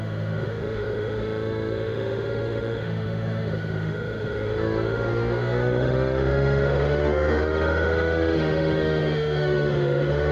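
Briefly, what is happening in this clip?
Yamaha R15's single-cylinder engine through an aftermarket Akrapovic exhaust, on the move.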